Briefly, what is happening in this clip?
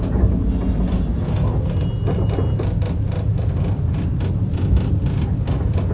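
Low steady rumble of a vehicle heard inside an ambulance's patient compartment, with light knocks and rattles throughout.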